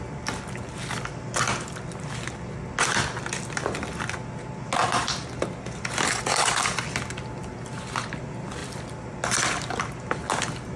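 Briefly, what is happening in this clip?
A spoon stirring meatballs and cocktail sausages through a sticky sauce in a disposable aluminium foil pan.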